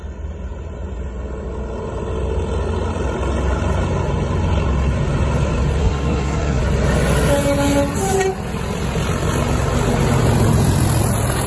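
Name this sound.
diesel locomotive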